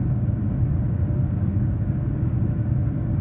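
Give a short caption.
Steady low rumble of engine and airflow noise inside the cabin of a Boeing 787-9 airliner in flight.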